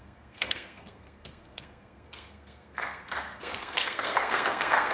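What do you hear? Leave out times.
Sharp clicks of snooker balls: the cue tip striking the cue ball and balls knocking together, with a few lighter clicks later.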